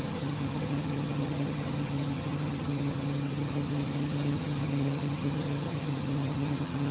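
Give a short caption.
Scania OmniCity bus's diesel engine running with a steady low drone and hum, heard from inside the passenger cabin.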